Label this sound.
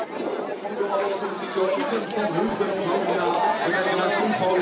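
crowd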